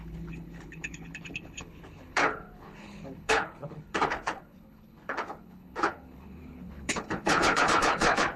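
Hammer blows on metal, each with a short ring: a few separate strikes, then a fast run of about five strikes a second near the end.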